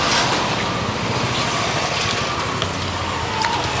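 Steady low rumble of a motor-vehicle engine from road traffic, with a few faint clicks.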